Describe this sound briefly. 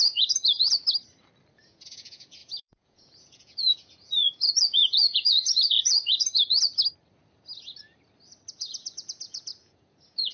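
Male painted bunting singing.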